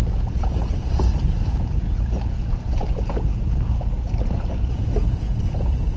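Steady low rumble of wind and water on a small boat out at sea, with a few faint scattered ticks.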